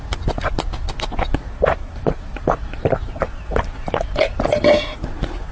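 Close-miked sipping through the straw of a drinking glass: wet mouth clicks, small slurps and swallows at an irregular pace.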